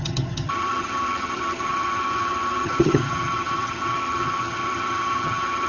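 A faint steady hum of several held tones, one pair high-pitched, after a few soft clicks at the start, with a brief blip about three seconds in.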